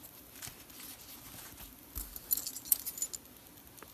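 Light metallic clicks and clinks from the leather holder's metal snap fastener and strap being handled: a quick cluster about two seconds in and another click near the end.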